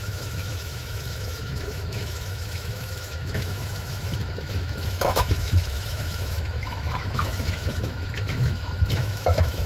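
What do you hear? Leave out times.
Kitchen tap running into a stainless steel sink as dishes are washed by hand with a sponge. A few sharp clinks of dishes knocking against the sink and each other.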